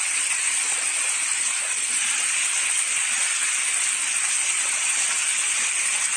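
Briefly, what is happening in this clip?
Strong flow of water gushing over a concrete channel edge and splashing onto the ground below, a steady rushing sound.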